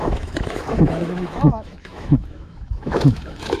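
A hooked bass splashing at the surface as it fights the line, with excited shouts and exclamations over it.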